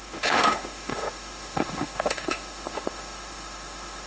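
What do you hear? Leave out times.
Small flush cutters snipping component leads on a circuit board, with the board handled in its holder: irregular sharp clicks and small knocks.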